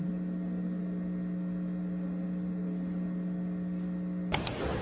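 Steady electrical hum with a few fixed low tones. About four and a half seconds in, two sharp clicks come, and a noisier, rustling background takes over.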